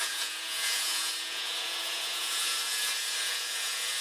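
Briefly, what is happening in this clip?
Worm-drive Skilsaw circular saw running steadily while it cuts a long straight cut through thin plywood, guided along a straight-edge fence, trimming the jig's base to the blade's exact cutting line.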